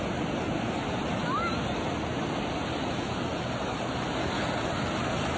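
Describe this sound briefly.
Ocean surf breaking and washing up over wet sand: a continuous wash that swells and eases with the waves.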